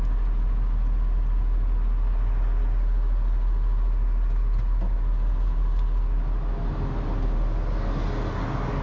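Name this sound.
mixer truck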